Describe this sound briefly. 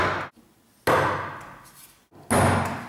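Four loud, sharp wooden knocks.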